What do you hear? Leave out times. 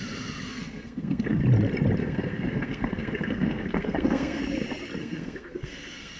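Scuba diver breathing through a regulator underwater: a short hissing in-breath.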